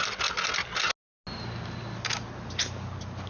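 Rapid typewriter-style key clicks, about eight in just over a second, then a short dropout. After it comes faint steady background noise with a few single clicks.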